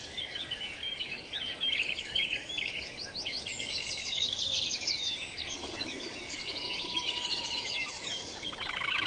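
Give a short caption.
Several songbirds singing at once: overlapping chirps and rapid trills over a steady hiss.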